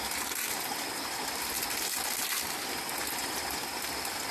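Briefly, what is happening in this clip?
Crinkling and tearing of small plastic seasoning sachets in short spells.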